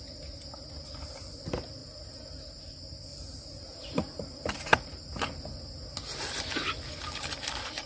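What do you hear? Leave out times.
Spoon stirring and tossing a moist salad in a metal bowl.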